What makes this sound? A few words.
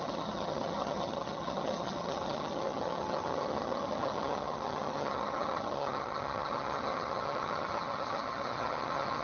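bus engine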